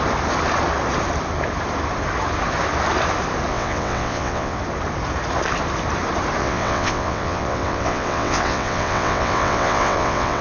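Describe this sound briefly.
Steady hiss of wind and small waves on open water, with a few short sharp clicks scattered through.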